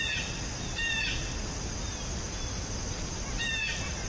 Soundscapes > Nature
AMBRurl-Summer Dirt Road bordering lake, quiet, insects, birdson QCF Washington NH Zoom H1n
Early morning in early summer on a dirt road bordering a quiet New Hampshire Lake.